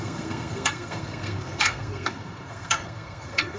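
Short sharp metal clicks, about one a second, as a wrench works the nut on the threaded rod of a clamp tool at a car's front brake.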